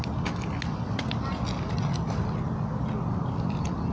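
A parcel's plastic packaging being handled and cut open with scissors: a scatter of sharp crinkles and snips, most in the first two seconds and a couple more near the end, over a steady low background rumble.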